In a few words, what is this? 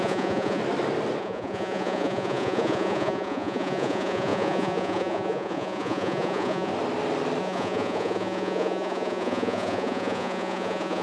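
tractor engine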